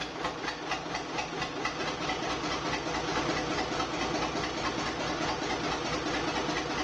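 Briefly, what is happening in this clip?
Naturally aspirated Cummins 5.9 inline-six diesel idling steadily on its first run after installation, a continuous train of even firing pulses.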